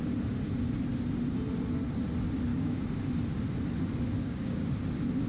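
John Deere combine running steadily under load while unloading shelled corn through its unloading auger: an even, low machinery drone.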